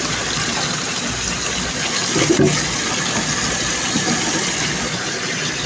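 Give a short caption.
Tomatoes and spices frying in bubbling oil in an aluminium karahi, a steady sizzle.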